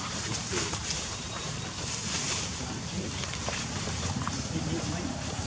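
Indistinct background voices over a steady outdoor hiss, with no clear words.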